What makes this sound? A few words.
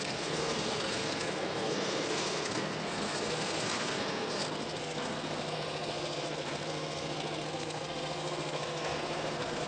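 factory machinery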